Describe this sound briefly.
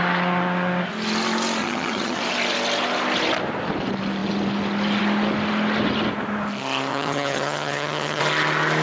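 Race car engines at high revs lapping a circuit, their pitch climbing through each gear and dropping sharply at every upshift, with several cars heard overlapping as they pass.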